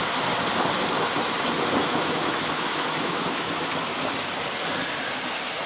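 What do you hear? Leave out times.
Heavy rain mixed with hailstones falling in a thunderstorm.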